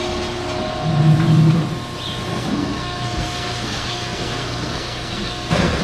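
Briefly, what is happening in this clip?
Steady hum of dairy-barn machinery at a milking-robot stall.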